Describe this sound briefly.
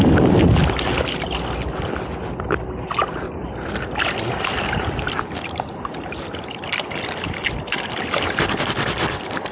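Plastic bag crinkling and rustling as a salmon is handled into it, with water sloshing and trickling around the fish.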